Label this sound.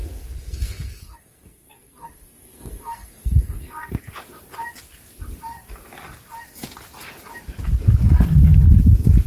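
rake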